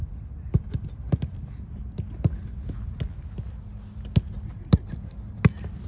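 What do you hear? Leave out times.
Footballs being kicked and trapped in a passing drill on grass.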